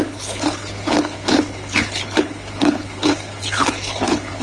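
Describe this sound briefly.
Sticks of hard clear ice being bitten and crunched in the mouth.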